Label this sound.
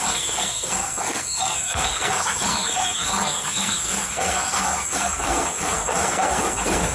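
insects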